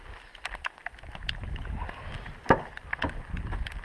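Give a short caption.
Scattered knocks and clunks in a small boat on a lake.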